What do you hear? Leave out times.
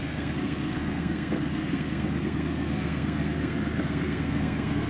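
Bobcat CT2040 compact tractor's diesel engine idling steadily, growing gradually louder as it is approached.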